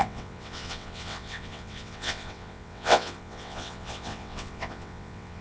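Foil trading-card pack wrapper crinkling and crackling as it is pulled from the box and opened by hand. The short crackles come at irregular moments, and the sharpest is about three seconds in.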